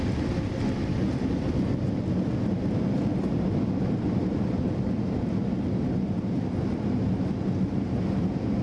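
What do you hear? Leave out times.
Cabin noise of a Boeing 787-8 landing.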